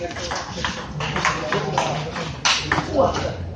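Table tennis rally: a celluloid ball clicking off paddles and the table in a quick, even series of sharp ticks. The loudest strike comes about two and a half seconds in as the point ends, followed by people's voices.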